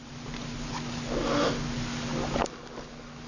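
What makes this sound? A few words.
laptop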